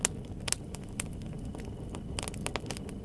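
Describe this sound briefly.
Wood fire crackling.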